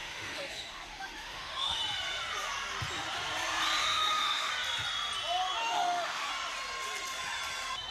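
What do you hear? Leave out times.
Indoor volleyball rally in a large gym hall: the ball struck with sharp slaps amid the voices of players and spectators.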